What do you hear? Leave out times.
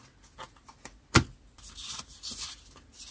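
Small paper memo pads tapped down onto a table a few times.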